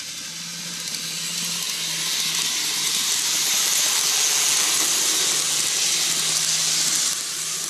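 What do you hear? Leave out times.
N-gauge model trains running on curved cant track: a steady hiss of small metal wheels rolling on the rails, with a faint low motor hum.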